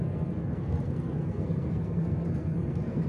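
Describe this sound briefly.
A city bus driving along a street, heard from inside the passenger cabin.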